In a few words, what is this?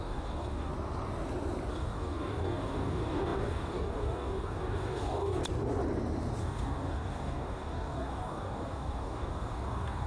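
golf club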